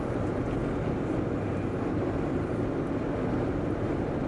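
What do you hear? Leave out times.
Steady road and engine noise inside a moving car's cabin, holding an even level.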